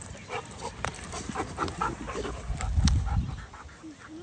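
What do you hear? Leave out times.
A Staffordshire bull terrier puppy and a larger dog play-fighting roughly.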